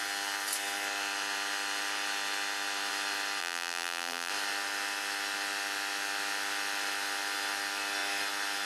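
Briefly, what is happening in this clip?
Handheld plasma cutter cutting sheet steel.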